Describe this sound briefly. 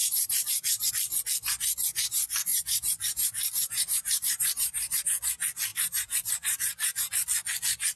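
Sandpaper wrapped around a rolled washcloth rubbed back and forth by hand over a guitar headstock, sanding through its black finish.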